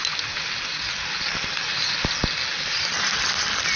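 Spiny snails grilling in their shells with scallion oil on them, sizzling steadily with small crackles. Two light taps come about two seconds in.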